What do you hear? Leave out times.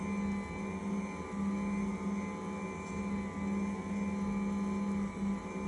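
Ankarsrum Original stand mixer running steadily, its motor humming as the bowl turns and the roller and scraper work a wet pizza dough.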